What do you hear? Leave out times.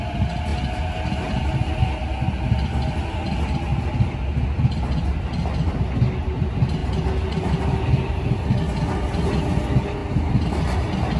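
Keiyo Line electric commuter train pulling out of the platform.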